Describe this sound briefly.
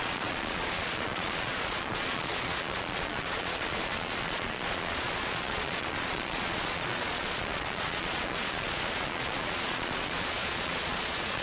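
Loud, steady static hiss like white noise, evenly spread from low to very high pitches, with no other sound heard through it.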